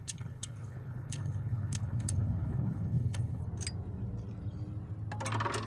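Sharp metallic clicks of a 10 mm wrench and screwdriver on a valve adjuster locknut and rocker arm of a Honda SOHC VTEC head, as the locknut is loosened to set valve clearance. Under them runs a steady low engine-like rumble, and near the end comes a short rattling scrape.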